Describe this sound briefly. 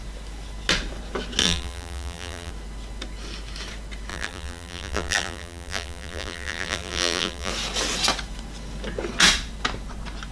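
Plastic CD jewel case being handled and opened.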